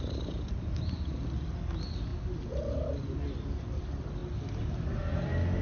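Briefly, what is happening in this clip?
Domestic cat purring steadily, a continuous low rumble, with faint bird calls in the background.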